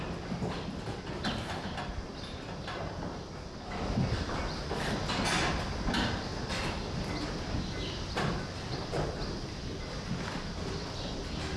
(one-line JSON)
{"title": "Halenfeld, Buchet, Deutschland - Kuhstall 2 / Cowshed 2", "date": "2014-07-06 13:05:00", "description": "Geräusche aus dem Kuhstall: Fressgitter klappern, Kühe muhen, Schwalben zwitschern.\nSounds coming from the cowshed: feed fence rattle, cows mooing, chirping swallows", "latitude": "50.26", "longitude": "6.32", "altitude": "504", "timezone": "Europe/Berlin"}